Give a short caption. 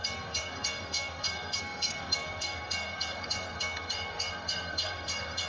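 Railroad grade-crossing warning bell ringing steadily with evenly spaced strikes while the crossing signals flash for an approaching train.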